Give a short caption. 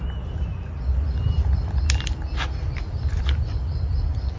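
Outdoor rural ambience.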